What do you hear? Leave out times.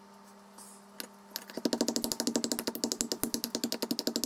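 A birch spoon blank being worked by hand with a large flat-bladed knife over a wooden stump. There are two long runs of rapid clicking scrapes.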